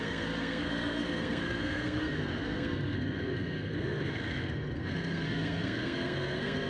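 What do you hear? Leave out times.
Dirt modified race car engine at racing speed on a dirt oval, loud throughout, its revs rising and falling again and again as the throttle comes on and off.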